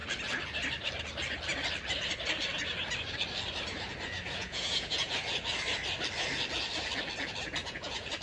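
A large flock of feral pigeons and gulls crowding in to be fed: a busy, continuous din of wings flapping and birds calling.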